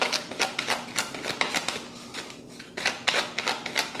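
A deck of tarot cards being shuffled by hand: rapid, soft card flicks and riffles, easing off in a short pause a little past halfway, then resuming.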